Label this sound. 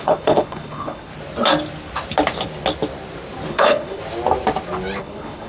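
stove burner caps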